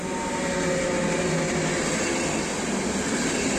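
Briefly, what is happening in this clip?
Electric locomotive 120028 (class 120) and UIC-Z1 passenger coaches passing on the track.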